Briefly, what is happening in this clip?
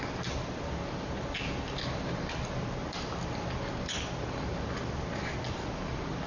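Close-miked chewing of sticky glazed pork ribs: irregular wet mouth clicks and smacks.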